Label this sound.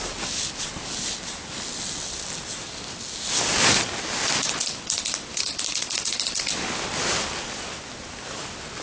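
pen click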